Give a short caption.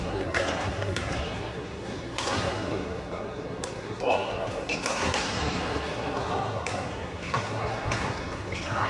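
Badminton rackets striking a shuttlecock in rallies: repeated sharp, short hits, with footfalls on the court and voices murmuring in the background of a large hall.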